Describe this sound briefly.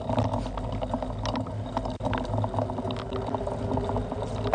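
Mountain bike rolling fast over a bumpy, leaf-strewn dirt trail: steady rumble of tyre and wind noise, with frequent sharp knocks and rattles as the bike jolts over bumps.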